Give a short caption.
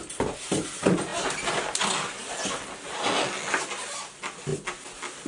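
Packing being pulled out of a cardboard shipping box.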